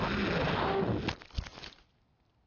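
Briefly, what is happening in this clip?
Tricopter's three NX-4008 brushless motors with 10-inch props, heard from the onboard GoPro, whining with their pitch rising and falling as the throttle changes, over a buzzing rattle from a broken cover plate. The uploader suspects vibration.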